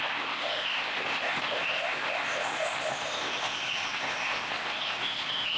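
Forest ambience of birds calling in short repeated notes, with a high descending trill about halfway through, over a steady high hiss. A few sharp clicks of sticks being handled, the loudest a little under one and a half seconds in.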